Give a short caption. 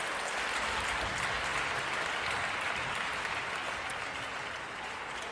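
Audience applauding.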